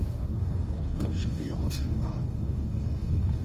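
Car driving slowly, heard from inside the cabin: a steady low rumble of engine and road noise.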